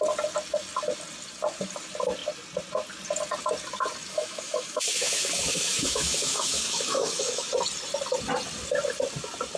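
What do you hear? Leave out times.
Straight razor with a 1k edge scraping through lathered stubble in short strokes, heard as an irregular crackle of small ticks.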